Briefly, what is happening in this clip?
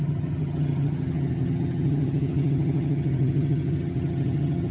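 The Ford Racing crate V8 of a 1985 Ford F-150 idling steadily.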